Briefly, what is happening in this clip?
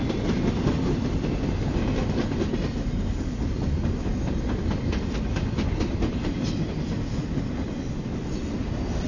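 Double-stack container well cars of a CSX intermodal freight train rolling past: a steady rumble with the clickety-clack of wheels over rail joints.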